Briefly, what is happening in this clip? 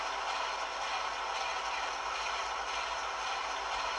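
Doxford Seahorse opposed-piston marine oil engine running, a steady fast mechanical clatter with little bass, as on an old 16mm film soundtrack.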